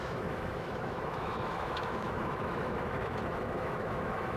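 Bombardier Global 6000's two rear-mounted Rolls-Royce BR710 turbofans running at low power as the business jet rolls out along the runway after landing: a steady jet rumble and hiss with a faint whine.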